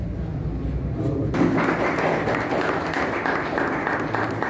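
Audience applause: many hands clapping, starting suddenly about one and a half seconds in over a low murmur of room sound.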